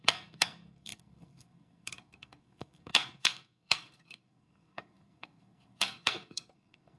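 A steel punch struck in short runs of sharp blows, a few seconds apart, to knock the old wooden handle stub out of the eye of a rusty claw hammer head held in a vise.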